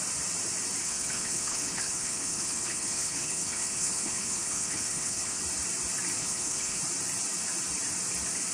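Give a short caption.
Kitchen tap running steadily, a constant hiss of water.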